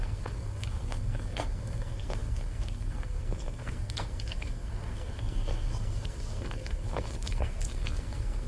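Close-miked chewing of a crispy fried sausage on a stick coated in batter and diced potato: irregular crunches and crackles with no speech.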